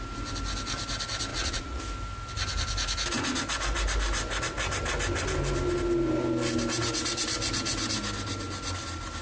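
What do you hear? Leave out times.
Felt-tip marker nib rubbing on tan sketchbook paper in stretches of back-and-forth colouring strokes, with short pauses between. The sound is faint, with a thin steady whine underneath.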